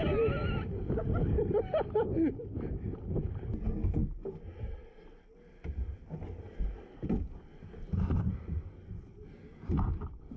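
Body and tactical gear bumping and scraping against the carpeted inside of a boat hull while crawling through a small hatch. It gives scattered hollow knocks and rustling, with a sharp knock near the end. Indistinct voices are heard at first.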